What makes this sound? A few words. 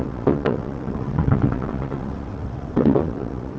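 fireworks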